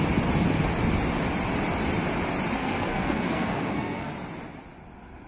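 River rapids rushing over rocks and a low weir: a steady, loud wash of white water that falls away to a quieter level near the end.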